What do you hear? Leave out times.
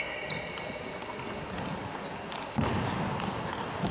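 Table tennis ball being played in a rally.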